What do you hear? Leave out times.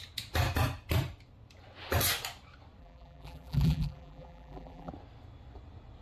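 Scattered clicks, knocks and rattles of a PepperBall TCP launcher being handled at a workbench.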